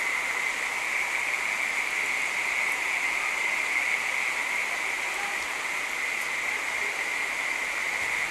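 Rain falling steadily, a continuous even hiss with no breaks.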